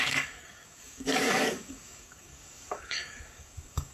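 Small metal clicks and scrapes of a lock cylinder's plug and parts being handled as it is taken apart, then near the end a quick run of light taps, about four a second.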